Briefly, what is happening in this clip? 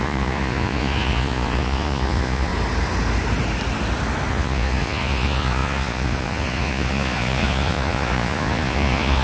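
Steady rushing outdoor noise with a low rumble of wind on the microphone.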